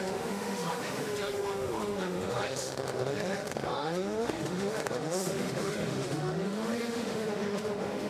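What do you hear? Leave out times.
Several rallycross supercars racing in a close pack, their engines revving hard with pitches rising and falling through gear changes and corners.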